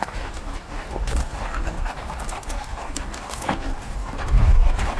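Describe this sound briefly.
A St Bernard panting steadily while walking on a lead, with footsteps on gravel.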